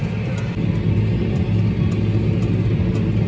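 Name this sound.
tractor engine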